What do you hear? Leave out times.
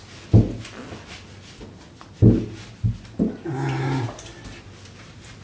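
Small dog being bathed in a tub: water sloshing and short knocks and splashes as it is handled and scrubbed.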